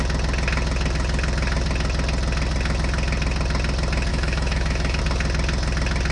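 Diesel tractor engine idling steadily with a fast, even knock. It is a recorded engine sound laid over the toy tractor, not the model's own motor.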